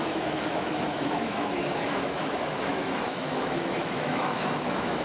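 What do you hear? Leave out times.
Kintetsu 8000-series and 8600-series express train arriving at an underground platform. It rumbles over the rails with a whine that falls slowly in pitch as it brakes to a stop.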